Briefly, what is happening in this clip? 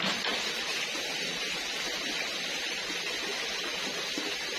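Steady high-pitched hiss of forest ambience.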